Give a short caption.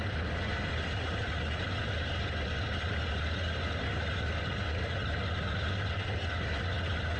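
Outlaw racing kart's single-cylinder engine running hard at a steady pitch under racing load, heard from a camera mounted on the kart.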